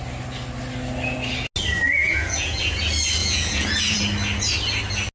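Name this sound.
birds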